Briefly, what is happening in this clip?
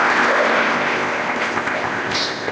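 Audience applauding.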